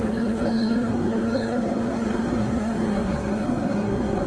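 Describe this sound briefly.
Singapore MRT train standing at the platform, its onboard equipment giving a steady hum.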